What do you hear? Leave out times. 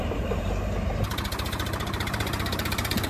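A machine's motor running.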